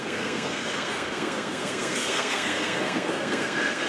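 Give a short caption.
Double-stack intermodal container cars rolling past at speed: a steady noise of wheels on rail with thin, high squeals from the wheels.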